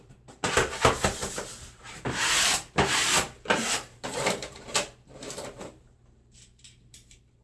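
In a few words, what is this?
wallpaper smoothing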